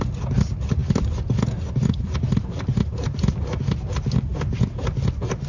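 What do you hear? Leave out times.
1976 Mercedes 240D's four-cylinder diesel engine being cranked on the starter without firing, a fast run of clicks over a low pulsing churn, while air is bled from the injection lines left loose at the injectors.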